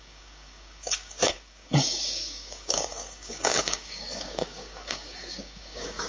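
Kitchen knife cutting a raw onion on a plate: a sharp click just before one and a half seconds in, then irregular knocks of the blade and crisp crunching of the onion layers being sliced.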